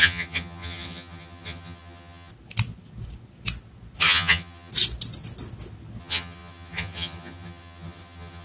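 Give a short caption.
A square of origami paper being folded and creased by hand: irregular crisp rustles and scrapes of paper, with sharper strokes as the creases are pressed flat.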